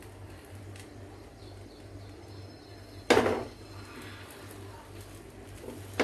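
Ghee-smeared sandwich triangles set down on a hot iron tawa: one sudden loud contact about halfway through that dies away within half a second, then a few quick short sounds near the end as the next piece goes on, over a low steady hum.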